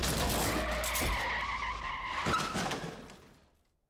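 A car skidding, its tyres squealing, with heavy thuds of impact about a second in and again past two seconds, then fading out before the end.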